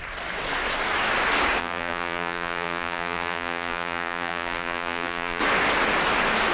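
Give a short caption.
Audience applauding.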